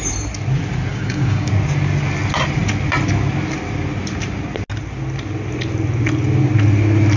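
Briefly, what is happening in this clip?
A metal spoon clinking and tapping against ceramic bowls and a plate about a dozen times as food is scooped and stirred.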